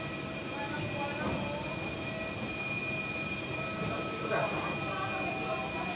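Steady rumbling travel noise heard from inside a moving vehicle, with several steady high-pitched whining tones over it and faint background voices; a short rustle about four seconds in.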